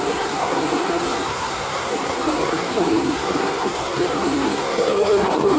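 Red deer stag roaring in the rut: low, drawn-out calls, faint at first and stronger near the end. Insects chirp in short, high, repeated pulses behind it.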